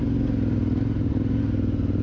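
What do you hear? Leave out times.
Adventure motorcycle engine running under way.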